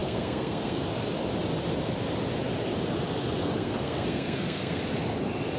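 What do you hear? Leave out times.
Ocean surf breaking and washing over boulders along a rocky shore.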